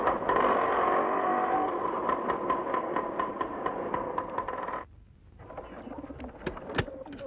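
A small motorcycle's engine running with a steady ticking, then cutting off suddenly about five seconds in; a few faint clicks follow near the end.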